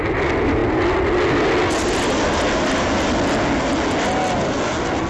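Very loud jet noise from an F-22 Raptor's twin turbofan engines as it passes low overhead. A wavering tone runs under it, and the noise eases off slightly near the end.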